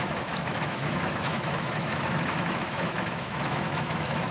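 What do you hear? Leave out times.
Rain pattering steadily on a car's windshield and roof, heard from inside the car.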